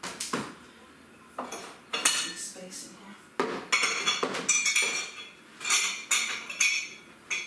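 Dishes, pots and cutlery clattering as they are handled at a kitchen counter: a run of sharp clinks and knocks, several of them ringing like metal in the second half.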